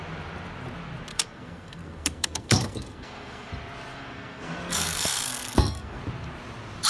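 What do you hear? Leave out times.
Metal tool chest drawer sliding on its runners, with clinks and sharp knocks as two cordless ratchets are lifted out and set down on a concrete floor.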